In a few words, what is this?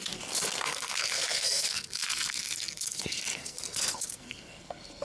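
bread tearing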